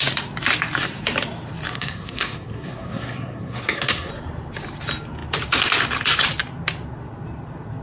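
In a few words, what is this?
plastic packet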